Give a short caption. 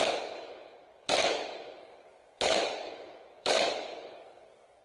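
Handgun shots.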